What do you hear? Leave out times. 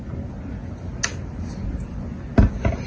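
Light clicks and knocks of hands and craft pieces against a glass tabletop while a popsicle-stick airplane is being glued.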